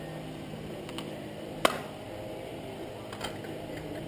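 Cast lead ingots being knocked out of an upturned muffin pan onto concrete: one sharp clack about one and a half seconds in and a couple of lighter taps, over a steady low hum.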